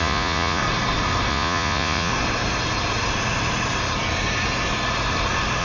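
Heat gun blowing steadily, heating a plastic strip to flatten it. A few sharp clicks and knocks come near the end.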